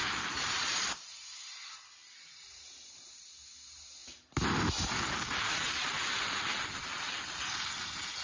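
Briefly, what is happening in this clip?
Cutting torch hissing steadily as it cuts through quarter-inch steel plate.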